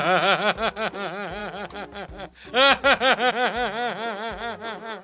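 A man laughing hard, in two long bouts of rapid, repeated 'ha-ha' bursts, the second bout starting about halfway through.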